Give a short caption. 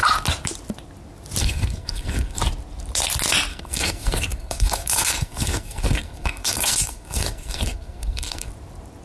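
Clear glitter slime being squeezed, folded and stretched by hand, with sticky clicks and crackling pops of trapped air.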